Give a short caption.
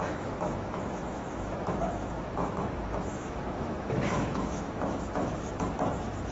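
Writing: a run of short scratching strokes.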